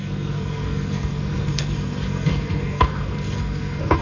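A metal spoon clinks sharply twice, about a second apart, against the bowl and the steel pot while braised pork trotters are spooned out. A steady low hum runs underneath.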